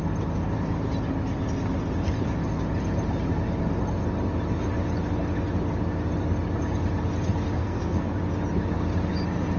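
Inside the cabin of a Nissan Diesel city bus with a Fuji Heavy Industries 7E body: the diesel engine runs at a steady speed with a constant low hum.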